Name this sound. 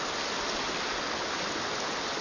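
river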